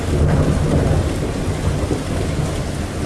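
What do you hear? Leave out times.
Steady rain with repeated rolls of thunder.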